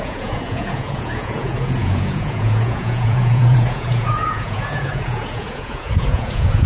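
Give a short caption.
Heavy rain pouring down, a dense steady hiss that slowly grows louder.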